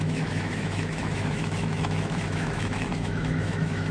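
Shaving brush whisking lather round a scuttle bowl, a soft wet swishing, over a steady low hum.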